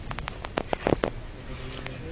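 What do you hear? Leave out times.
Tilapia being scaled against the curved blade of a bonti: a faint, irregular string of short scratchy rasps as the scales scrape off.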